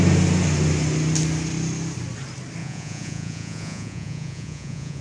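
A motor vehicle engine running: a low, even hum that fades over the first two seconds, then holds quieter and steady. There is a short light click about one and a half seconds in.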